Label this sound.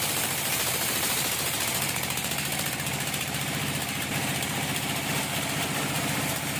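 bandsaw mill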